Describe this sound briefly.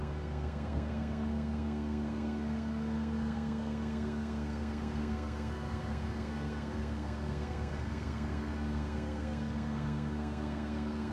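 Running sugar mill machinery: electric motors, gearboxes and conveyors making a steady drone with a constant low hum.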